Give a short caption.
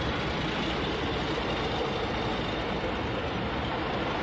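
Diesel locomotive hauling a train of coaches past on the adjacent track.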